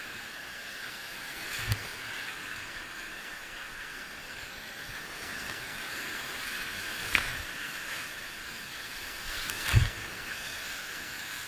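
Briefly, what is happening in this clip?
Steady rush of the Bhote Koshi's whitewater rapids, heard from a GoPro mounted on a kayak.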